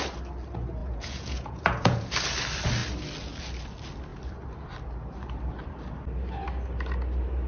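Unboxing noises: a small cardboard box and plastic wrap handled as a fabric lint shaver is taken out, with a few sharp taps and a burst of rustling in the first three seconds, then quieter handling.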